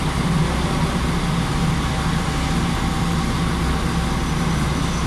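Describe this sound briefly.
Steady mechanical drone of a railway station, with a low hum and a faint whistling tone held throughout.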